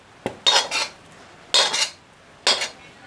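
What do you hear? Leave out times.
Metal spoon scraping and knocking against a steel plate and glass bowl as soft kalakand mixture is scooped across and pressed in.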